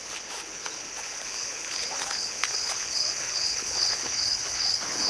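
Cricket chirping in an even rhythm, about two to three chirps a second, starting about two seconds in, over a steady high insect hiss.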